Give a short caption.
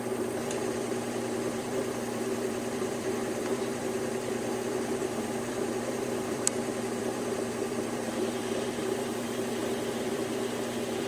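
Steady mechanical hum and whir of a 1956 Col-R-Tel color converter, its motor-driven color wheel spinning in front of the picture tube.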